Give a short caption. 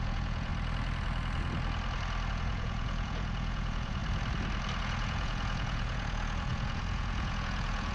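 Massey Ferguson tractor's diesel engine running steadily while the tractor works its front-end loader, loading chicken manure into a spreader.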